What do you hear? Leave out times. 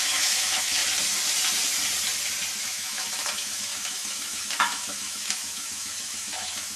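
Onion paste sizzling as it hits hot oil in a wok.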